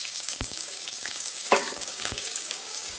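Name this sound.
frying onions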